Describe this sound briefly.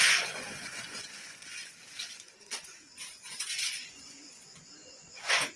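Dry red lentils (masoor dal) rustling on a woven bamboo tray as they are spread and picked over by hand.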